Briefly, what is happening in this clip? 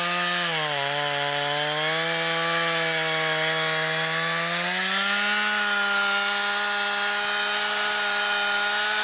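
Stihl MS250 two-stroke chainsaw running at high revs while cutting into a fallen log.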